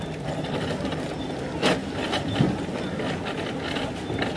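Busy supermarket background noise, a steady indistinct hum of the store, with a sharp clack about two seconds in and a dull thump just after.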